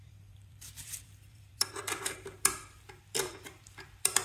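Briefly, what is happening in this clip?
Metal parts of an Alvey 650A side-cast reel's swing mount being handled and fitted, a washer and pivot screw going on: scattered clicks and clinks in bursts.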